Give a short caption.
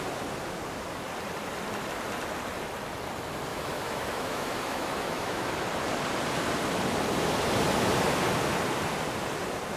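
Sea waves washing ashore.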